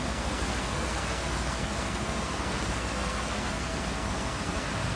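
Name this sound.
water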